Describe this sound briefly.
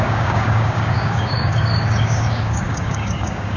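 A steady low engine hum.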